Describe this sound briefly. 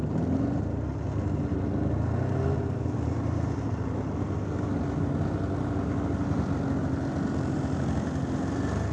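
Snowmobile engine running under way.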